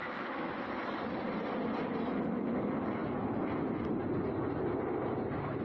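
Jet aircraft flying over in formation: a loud, steady engine roar that deepens as it goes on, then cuts off suddenly near the end.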